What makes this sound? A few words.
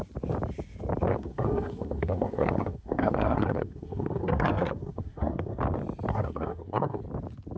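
wind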